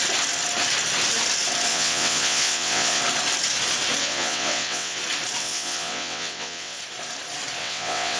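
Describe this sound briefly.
Toyoda Y-type power looms weaving, a dense continuous mechanical clatter of several looms running at once.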